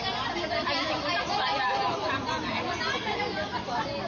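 Several people talking at once: continuous overlapping chatter in which no single voice stands out.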